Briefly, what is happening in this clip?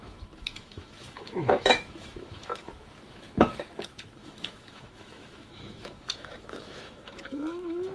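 Tableware clinking at a meal table: several sharp clinks of cutlery and dishes.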